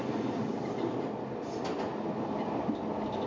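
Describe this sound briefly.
Shintetsu 6500-series electric train running up a steep grade, heard from inside the driver's cab: a steady rumble of wheels and traction motors with rail clacks.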